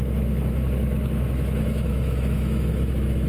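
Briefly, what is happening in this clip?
Steady low engine drone at an even pitch, with no revving or change throughout.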